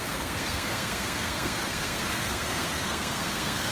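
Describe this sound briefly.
High Falls on the Muskoka River at flood level, a very heavy volume of water pouring over the rocks in a loud, steady rush.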